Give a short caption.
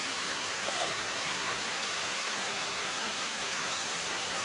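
Creek waterfall pouring steadily over rocks, a constant rush of water.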